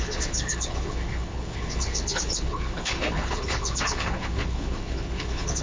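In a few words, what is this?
chirping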